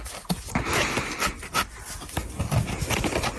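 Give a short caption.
Metal scraper blade cutting and scraping into a lump of damp, freshly dug chalk: a run of uneven scraping strokes as the chalk crumbles away.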